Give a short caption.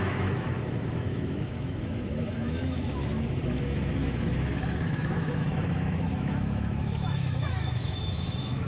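Steady engine and road rumble from riding in a moving vehicle along a busy street.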